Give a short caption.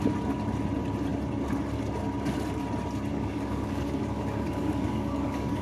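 Engine of a Honda side-by-side UTV running steadily as it wades through deep water.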